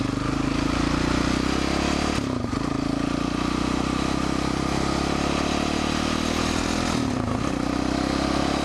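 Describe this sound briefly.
Yamaha Raptor 700 quad's single-cylinder four-stroke engine running under way on a dirt track, its pitch stepping down and back up several times as the throttle and gears change.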